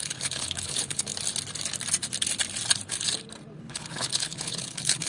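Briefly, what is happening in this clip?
Workshop handling sounds.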